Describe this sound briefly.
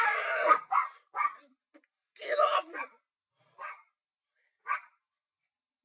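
A man's wailing, yelping cries of pretend terror in a run of short, broken outbursts.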